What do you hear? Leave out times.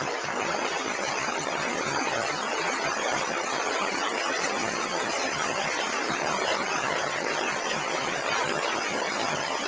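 Stream water rushing, a steady even hiss of flowing water.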